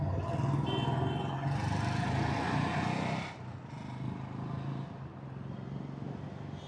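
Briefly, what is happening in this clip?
Motor vehicle noise: a steady low engine hum.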